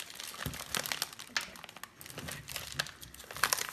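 Clear plastic vacuum-pack bag crinkling and rustling in irregular crackles as a frozen turkey breast is pulled and worked out of it by hand.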